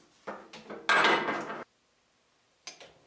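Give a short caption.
A few handling clicks and knocks.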